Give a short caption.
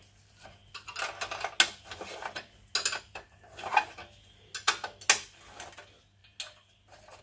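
Irregular metallic clicks and clinks of bolts and exhaust parts being handled as the exhaust is unbolted and lifted off a Briggs and Stratton 10 hp engine.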